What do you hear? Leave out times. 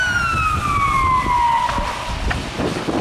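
Scania fire engine's siren sounding one long wail.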